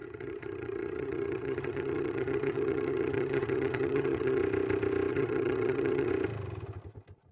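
Motocross bike engine running at steady high revs, fading in. Its note drops away about six seconds in and the sound dies out.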